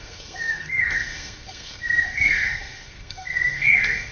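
A bird calling a short whistled two-note phrase three times, about a second and a half apart, each a brief lower note followed by a slightly higher one.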